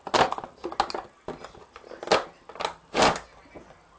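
Clear plastic toy packaging crackling and crinkling in handled bursts as it is pulled open by hand, the loudest crackle about three seconds in.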